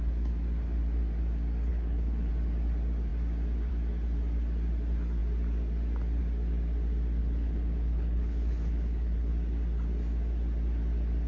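A steady low droning hum with an even level throughout.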